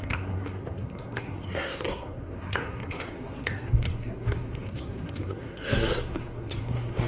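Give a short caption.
Fingers mashing and mixing water-soaked rice (panta bhat) with fried hilsa in a plate, close to the microphone: irregular wet squelches, smacks and clicks, with a few louder ones, over a steady low hum.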